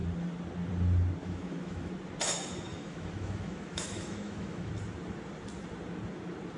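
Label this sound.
glassware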